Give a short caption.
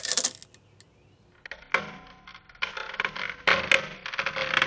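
Plywood twisted in a vise cracking and splintering as it fails.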